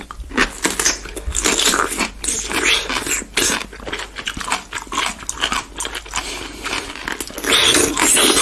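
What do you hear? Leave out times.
Two people biting into and chewing whole pickles close to the microphone.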